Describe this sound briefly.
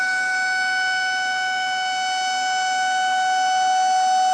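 Dam discharge warning siren sounding one long, steady, loud tone, the alarm given before the dam's gates release water into the river.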